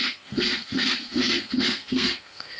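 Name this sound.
wiping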